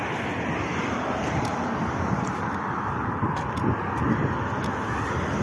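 Steady road traffic noise: a continuous wash of cars driving past on a road close by.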